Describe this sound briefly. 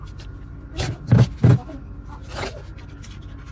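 Hand screwdriver backing T10 Torx screws out of a cordless drill's plastic housing, with small clicks, scrapes and rustling as the drill is handled and turned over.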